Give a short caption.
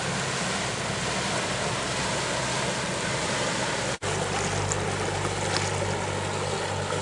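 Small motor barge's engine running steadily as it passes, over the rush of its churning wake.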